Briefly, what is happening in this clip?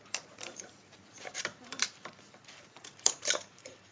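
Steel brake plates and friction discs of a Ford 4100 tractor's rear axle brakes clinking and knocking as they are worked loose and lifted out by hand: irregular metal clinks.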